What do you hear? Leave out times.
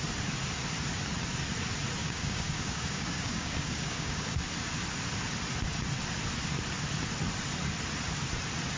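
Steady rushing noise of rain falling and a small waterfall pouring over rock, with a few soft thumps now and then.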